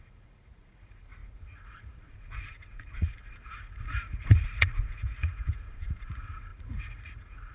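Snow hissing and scraping under a rider's edges while turning through deep snow in trees, swelling with each turn. A few sharp thumps about halfway through, the loudest two close together.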